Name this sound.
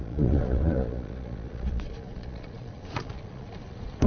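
thunder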